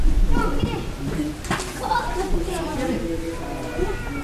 ukhrul district Manipur, Indien - village square chingjeroj
village square chingjeroj at morning
[olympus ls1]